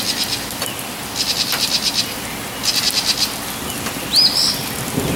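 Wild songbirds calling: several rapid, buzzy high trills and a few short rising chirps. A low rumble of thunder swells near the end.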